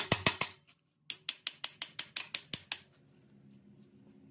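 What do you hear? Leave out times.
Steel pivot pin of an excavator thumb being driven back through its bore with rapid hammer blows, metal on metal. The blows come in several bursts of quick, even strikes with pauses between.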